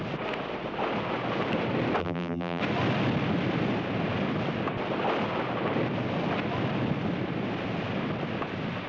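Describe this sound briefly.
Snow avalanche of the flowing type rushing down a mountain slope.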